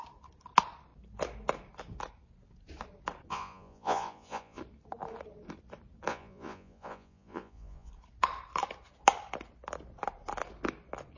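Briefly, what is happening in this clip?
Chalk coated with clay paste being bitten and chewed.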